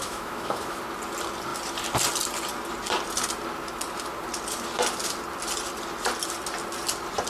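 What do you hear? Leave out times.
Deviant Moon tarot cards being shuffled and drawn by hand: soft, irregular card flicks and taps over a faint steady hum.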